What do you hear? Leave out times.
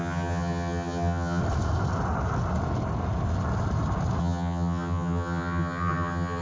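Steady rumble of tyre and road noise inside a car cabin at highway speed.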